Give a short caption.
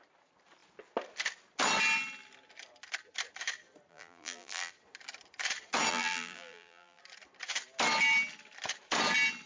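Gunshots in a cowboy action shooting stage, each answered by the ring of hit steel targets.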